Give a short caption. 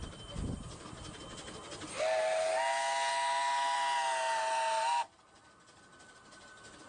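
2 ft gauge narrow-gauge steam locomotive approaching with its train, the running sound growing louder.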